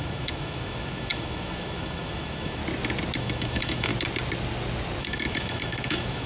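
Small sharp clicks and knocks of peeled wooden stool parts tapping together as the peg-stool frame is handled and fitted: two single clicks, then quick irregular runs of them, with one louder knock near the end.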